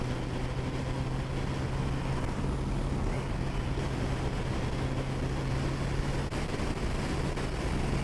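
Motorcycle engine running at a steady cruising speed, one even engine note under constant road noise.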